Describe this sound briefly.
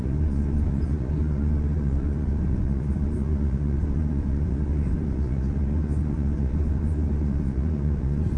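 Steady cabin noise of a Boeing 737 airliner on approach: a deep, even rumble of engines and airflow heard inside the cabin.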